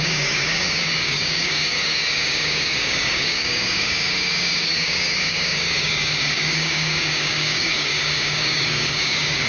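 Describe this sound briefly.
Syma X5C quadcopter's brushed motors and propellers whining steadily in flight, picked up loud and close by the drone's own onboard camera. The pitch wavers a little as the throttle shifts.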